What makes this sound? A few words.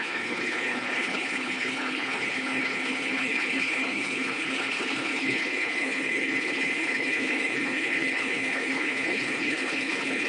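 stand mixer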